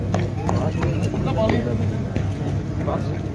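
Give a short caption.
Indistinct voices of people standing by, with a runner's footsteps slapping on asphalt as he jogs past, heard as a few irregular sharp taps.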